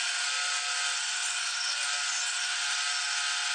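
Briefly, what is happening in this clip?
Vertical band saw running, its blade cutting through a thin aluminum plate as it is fed by hand: a steady hiss with a constant whine.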